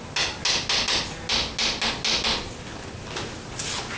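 Chalk writing on a chalkboard: a quick run of about eight short taps and scrapes in the first two and a half seconds, then quiet room tone.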